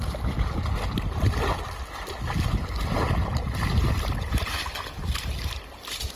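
Footsteps wading and splashing through ankle-deep river water, an irregular slosh with each step.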